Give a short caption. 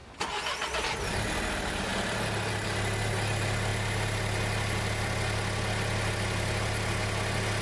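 A few knocks.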